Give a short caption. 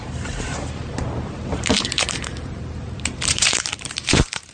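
Thin polypropylene packaging bag crinkling and tearing in irregular bursts as a thin plastic chopping board is unwrapped.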